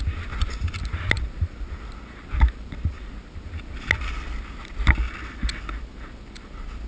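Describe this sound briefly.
Skis swishing and scraping through soft, tracked snow in a run of turns, heard from a camera worn by the skier, with a low wind rumble on the microphone. A handful of sharp knocks cut through.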